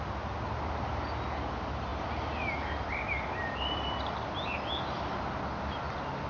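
Steady outdoor background noise with a few short bird chirps about two and a half to four and a half seconds in.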